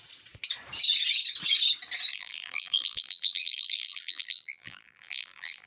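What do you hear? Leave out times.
Lovebirds chattering: bursts of rapid, high chirps that stop and start again.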